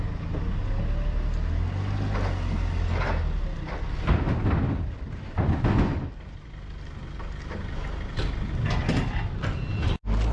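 Engine running steadily under a series of wooden clatters and knocks, loudest about halfway through, from empty wooden pallets being thrown down and a hand pallet truck being worked over the trailer floor. The sound cuts off abruptly near the end.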